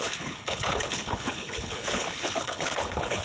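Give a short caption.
Irregular crunching, scraping and knocking of sand and stones being dug and moved by hand.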